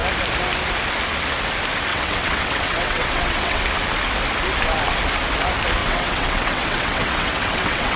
piazza cavour is the main traffic node in Foggia, five roads meet in a roundabout in the middle of the square with a big fountain in it.